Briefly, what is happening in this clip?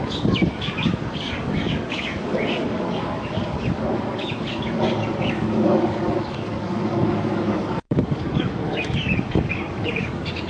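Many small birds chirping and calling over a steady low rumble of traffic.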